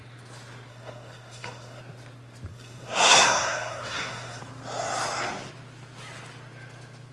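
A person's breath, two forceful exhalations about three and five seconds in, the first louder, over a steady low hum.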